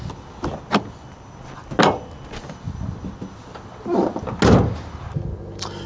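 A few light clicks, then a sharp knock about one and a half seconds in and a heavier, deeper thunk near the end: the handling and shutting of a 2024 Chevrolet Colorado pickup's door.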